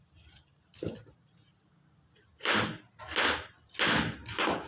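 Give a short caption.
A kitchen knife chopping cucumber against a plastic cutting board.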